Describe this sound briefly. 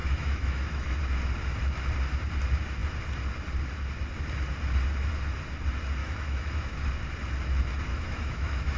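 Steady road and wind noise of a car cruising at highway speed: a constant deep rumble with a hiss above it, unchanging throughout.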